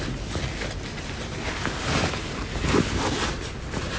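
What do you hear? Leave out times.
Canvas tote bag being handled and unfolded: irregular fabric rustling and brushing.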